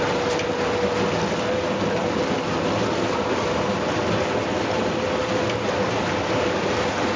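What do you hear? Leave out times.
A boat's engine running steadily with a constant hum, over the rush of water along the hull and wind on the microphone.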